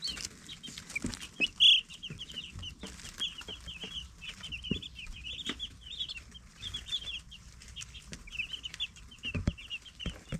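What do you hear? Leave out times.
Baby chicks peeping continuously, many short high cheeps overlapping, with occasional low knocks and rustles among them.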